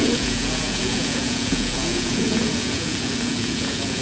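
Noodles and vegetables frying on a teppanyaki steel griddle: a steady sizzle mixed with the rush of the grill's ventilation fan.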